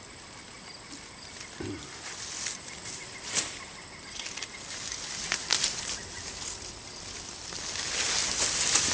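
Potato plant being pulled up by hand from a mulched bed, with scattered snaps and clicks of stems and dry mulch. The rustle of leaves, mulch and falling soil grows louder near the end.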